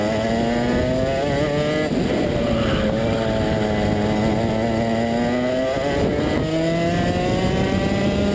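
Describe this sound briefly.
Rotax 125cc single-cylinder two-stroke kart engine at racing speed, heard from onboard.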